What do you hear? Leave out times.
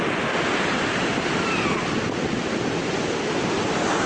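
Heavy sea surf breaking and washing in continuous surges, with wind on the microphone.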